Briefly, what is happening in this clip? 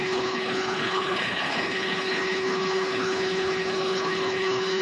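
Hoover SteamVac WidePath carpet cleaner's motor running steadily with an even, unchanging whine.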